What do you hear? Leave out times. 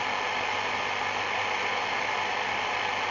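CB radio receiver hissing with open squelch: steady band static with a faint hum and no station coming through.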